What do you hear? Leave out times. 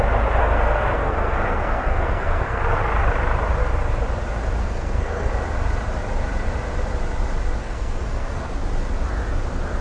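Helicopter heard from a distance as it hovers and taxis low.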